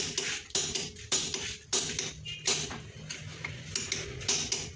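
A hammer striking a steel bar held against a Suzuki Alto's rear brake drum, blow after blow, roughly every half second, each strike ringing briefly off the metal.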